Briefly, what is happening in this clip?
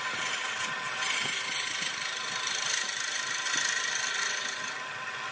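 Wood lathe running steadily with a constant motor hum, with irregular scraping strokes of a turning tool cutting the spinning wood.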